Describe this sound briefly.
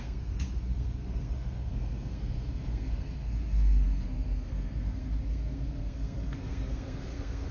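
Car driving slowly, heard from inside the cabin: a low, steady rumble of engine and road.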